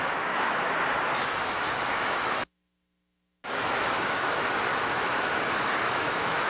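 O scale model freight train running on the layout's track, a steady rolling noise. It breaks off for about a second of silence just under two and a half seconds in, then carries on the same.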